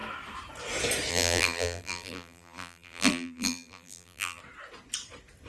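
Metal spoons and chopsticks clinking against bowls and a metal serving tray during a ramen meal. A few sharp, separate clicks come in the second half.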